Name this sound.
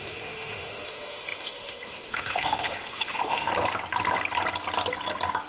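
pouring water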